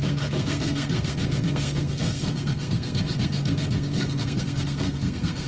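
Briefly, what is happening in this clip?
Blue wax crayon rubbed back and forth on paper in quick, even strokes, faint.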